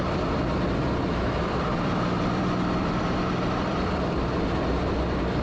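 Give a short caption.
Pontiac Fiero's swapped-in supercharged 3800 V6 running at a steady engine speed while the car is driven, with road rumble underneath.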